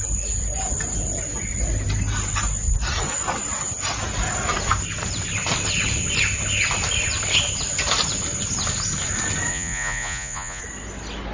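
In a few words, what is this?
insects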